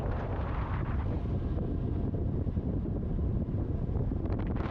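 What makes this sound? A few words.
wind noise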